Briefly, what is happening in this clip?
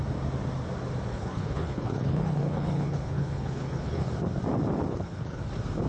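Motorcycle engine running as the bike slows and rolls along at low speed.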